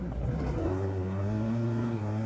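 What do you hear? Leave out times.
Arctic Cat Wildcat side-by-side's engine running under throttle on the trail, its pitch rising and falling several times as the gas is eased on and off.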